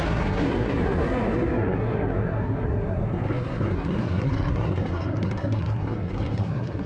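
Deep, noisy roar of the Mirage volcano's eruption show as its fire bursts die down, with faint crackling, beginning to fade near the end.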